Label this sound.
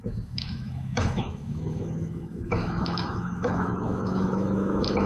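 vehicle engine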